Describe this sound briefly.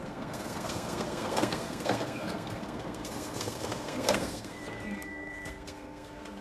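Office printer-copier running and feeding out pages.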